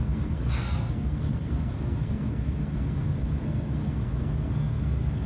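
Steady low rumble of street traffic, with a short hiss about a second in.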